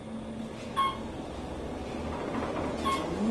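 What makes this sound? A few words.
elevator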